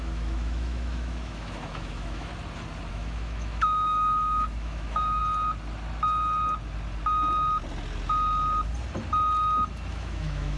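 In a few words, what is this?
wheel loader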